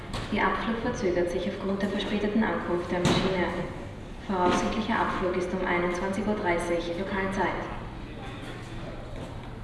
vienna airport west pier, security check area, announcements
Österreich, November 2011